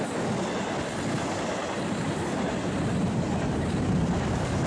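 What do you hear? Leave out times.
Double-stack intermodal train's loaded well cars passing close by at speed: a steady, loud rumble and clatter of steel wheels on the rails.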